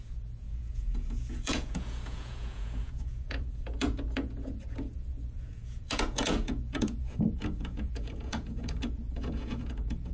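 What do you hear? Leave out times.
Steel drum tension rods being set through a drum's chrome hoop and turned by hand into the lugs.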